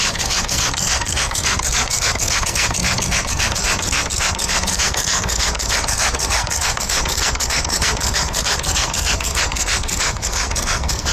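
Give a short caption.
Fine water spray hitting a waxed, painted test panel, a dense hiss with a rapid crackle of droplets.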